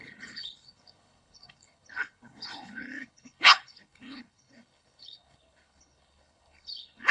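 Several Yorkshire terriers play-fighting, growling in short irregular bouts, with two loud sharp barks, one about three and a half seconds in and one near the end.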